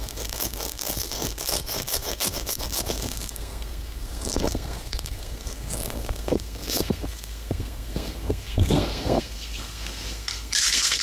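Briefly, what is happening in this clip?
Fingertips rubbing, pressing and sliding over the silicone ear of a dummy-ear microphone, heard right at the mic as close, crackly scratching and rustling with many small clicks.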